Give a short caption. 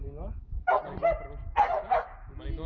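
A dog barking over and over in quick runs of short barks.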